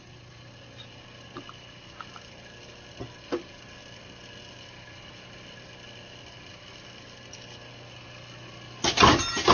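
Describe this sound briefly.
Hermann Schwabe 20-ton clicker press running with a steady hum, its head coming down to cut leather with a clicker die.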